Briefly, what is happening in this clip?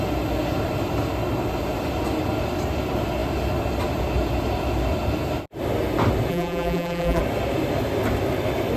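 Hot oil in a large wok sizzling and bubbling steadily as pieces of battered food deep-fry.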